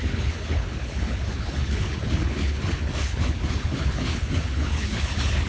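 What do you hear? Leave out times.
Covered hopper cars of a BNSF grain train rolling past in a steady rumble, their wheels clicking over the rail joints.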